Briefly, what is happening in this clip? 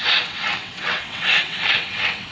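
HO-scale model of a South Australian Railways F class steam locomotive running slowly.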